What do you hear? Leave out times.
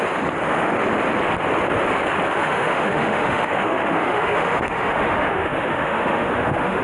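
Sea waves washing and breaking against a rocky shore, with wind rumbling on the microphone.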